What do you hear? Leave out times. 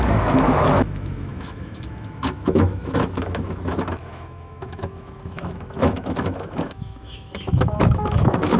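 Hand ratchet driver with an 8 mm hex socket clicking in bursts as the transmission cover screws are run back in. There are a few sharp metallic knocks of the tool against the underbody.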